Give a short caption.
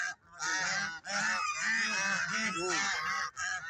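A flock of white domestic geese honking all at once, many calls overlapping, as they crowd for snacks held out to them. Two long loud stretches of calling, with a patchier lull between them.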